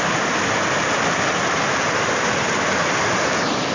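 Muddy floodwater from an overflowing reservoir spillway rushing over rocks in rapids: a steady, even rush of running water.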